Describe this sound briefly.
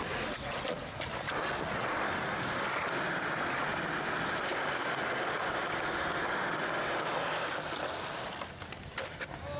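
Skateboard wheels rolling over concrete, a steady loud rolling noise.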